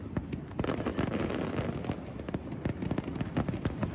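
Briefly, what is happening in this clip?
Fireworks display.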